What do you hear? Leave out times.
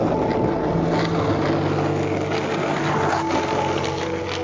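Skateboard wheels rolling on rough asphalt, a loud steady rumble.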